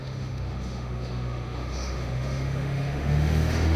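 An engine running steadily in the background with a low, even hum that gets louder about two and a half seconds in.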